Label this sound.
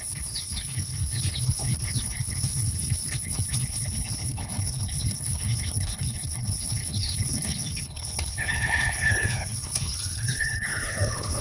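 rooster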